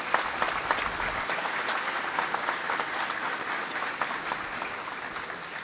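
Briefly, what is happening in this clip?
Crowd applauding.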